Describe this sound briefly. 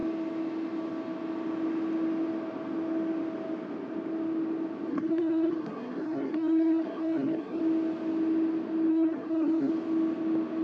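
Jet airliner engines running at a steady pitch: a droning whine over a rushing noise, wavering in loudness without rising or falling.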